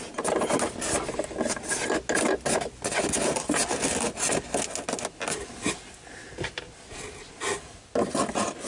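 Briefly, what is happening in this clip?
Hands rubbing and scraping against the wooden cupboard panel while fitting washers onto the backs of 12-volt accessory sockets, with many irregular clicks.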